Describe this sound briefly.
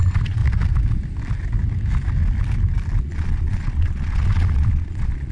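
Wind buffeting the microphone over the rumble and rattle of a bicycle riding on a dirt trail. The noise is steady and low, with small dips and swells in loudness.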